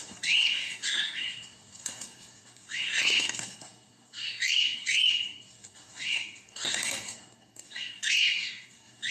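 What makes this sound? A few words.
cockatiel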